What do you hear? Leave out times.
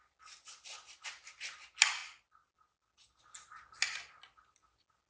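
Knife cutting and scraping through the thick peel of a grapefruit: a run of short scratchy strokes.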